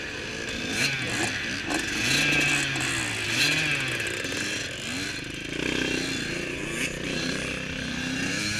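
Dirt bike engines revving as a group of riders pulls away on a trail, the nearest engine rising and falling in pitch again and again as the throttle is worked.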